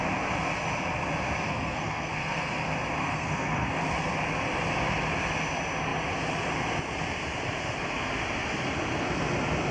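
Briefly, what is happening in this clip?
Airbus A320 airliner's twin jet engines running at taxi power as it taxis by.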